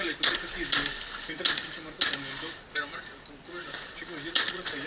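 Paintball markers firing: about half a dozen sharp pops at uneven intervals, with faint distant voices between them.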